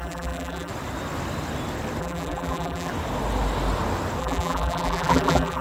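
Steady rush of sea surf against a rocky shore, with wind on the microphone; a louder low rush about five seconds in.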